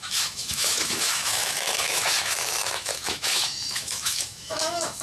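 Plastic wrapping crinkling, rustling and tearing as it is peeled and unrolled off a rolled canvas, in an irregular run of crackles.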